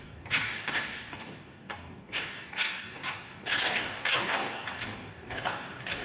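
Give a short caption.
Steel trowel scraping and sweeping decorative paint across a wall in short, repeated strokes.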